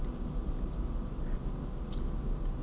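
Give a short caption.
Chewing a crunchy Old El Paso spicy cheddar taco shell close to the microphone: scattered small crisp crunches.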